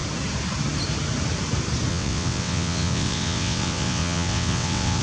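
Steady rushing outdoor noise with an unsteady low rumble underneath, and no distinct events.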